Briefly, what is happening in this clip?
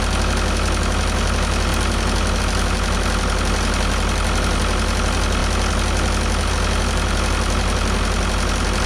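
Fordson Major tractor's diesel engine running steadily at an even speed, being warmed up to working temperature so the tappets can be set hot.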